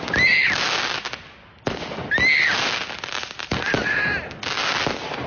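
Consumer aerial fireworks going off: a series of sharp bangs, one every second or two, each followed by a short high whistle that rises and falls and a crackling hiss as the shells burst.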